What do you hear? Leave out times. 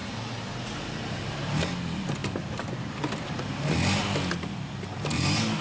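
Diesel engine of a Mazda BT-50 station wagon running steadily.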